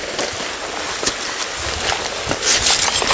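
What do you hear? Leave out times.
Shallow stream water sloshing and splashing as someone wades through it, with scrapes and knocks of boots on stones.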